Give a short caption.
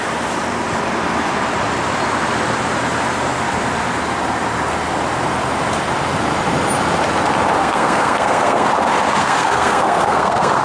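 Flexity Outlook low-floor streetcars running through a street intersection, mixed with passing car traffic.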